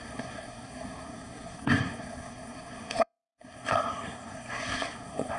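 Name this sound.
basketball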